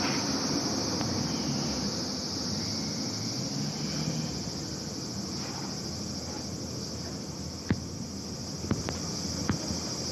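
Insects shrilling steadily at a high pitch throughout. Near the end come four short, sharp clicks of steel, one then two close together then one more, as the two katana blades touch during the sword form.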